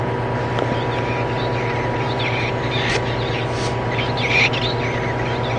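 Recorded bird call played through the small speaker of a Wild Republic Audubon plush bird's squeeze sound box: a run of chirps and twitters lasting about three seconds, with a click about half a second in, over a steady hum.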